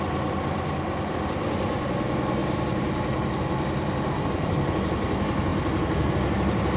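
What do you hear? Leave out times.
Caterpillar C13 diesel engine and ZF Ecomat 6HP594C automatic transmission of a 2009 NABI 40-SFW transit bus, heard from the back of the bus.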